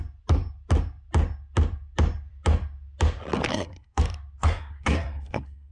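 Hammer driving a nail into the cabinet: about fifteen steady blows, a little over two a second, growing slightly fainter towards the end.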